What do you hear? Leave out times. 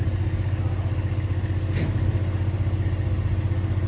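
Semi truck's diesel engine idling steadily with a low hum.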